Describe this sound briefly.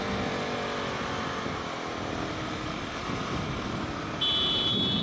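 Single-cylinder engine of a Husqvarna 701 supermoto with a Remus aftermarket exhaust, heard while riding over a steady haze of wind and road noise.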